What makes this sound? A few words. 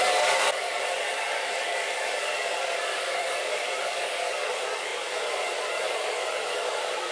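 hair dryer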